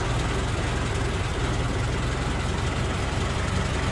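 Ford Model T four-cylinder engine idling steadily, freshly started from cold and still warming up.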